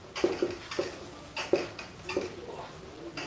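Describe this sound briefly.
A marker squeaking and scratching faintly across a whiteboard in short, irregular strokes as letters are written.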